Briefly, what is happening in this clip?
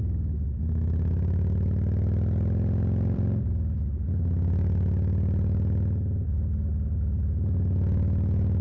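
Harley-Davidson EVO 1340 air-cooled V-twin running loudly on the road. Its pitch rises and falls again and again as the throttle is opened and rolled off.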